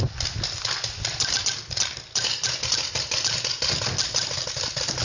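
Paintball markers firing rapidly: a dense, irregular run of sharp pops, several a second.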